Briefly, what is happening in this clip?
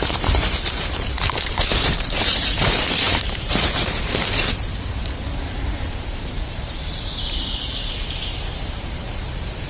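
Dry fallen leaves rustling and crackling as a hand brushes them aside from a porcini mushroom, with a few sharper crackles.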